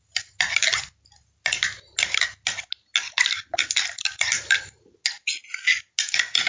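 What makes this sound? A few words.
spoon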